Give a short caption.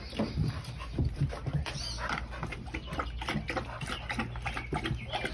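American pit bull terrier lapping water from a plastic bucket.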